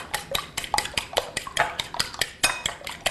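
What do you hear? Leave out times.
Fork beating eggs in a ceramic bowl.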